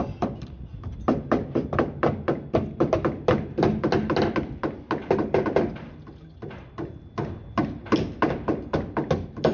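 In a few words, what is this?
hammer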